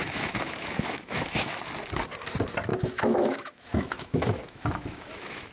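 Clear plastic bag and styrofoam packing crinkling and rustling as a boxed microscope is pulled out of its packaging, with dense crackles for about four seconds before it dies down to quieter handling.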